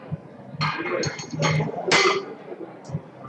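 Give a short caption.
Metal weight plates clanking on a barbell as loaders change the weight on a bench-press rack.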